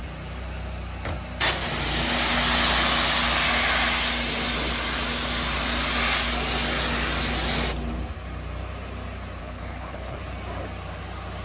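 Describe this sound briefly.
Trailer-mounted hot-water pressure washer: its engine-driven unit runs with a steady low hum under the hiss of the high-pressure spray hitting plastic trash bins.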